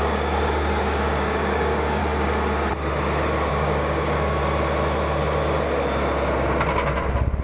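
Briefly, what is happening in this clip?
Case 1107 EX single-drum roller's diesel engine running steadily under way, heard close up from on board.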